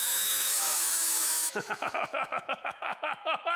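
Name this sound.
angle grinder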